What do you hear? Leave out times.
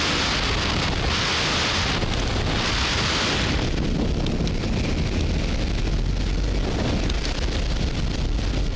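Heavy freefall wind buffeting a helmet camera's microphone during a skydive: a loud, steady rush and rumble.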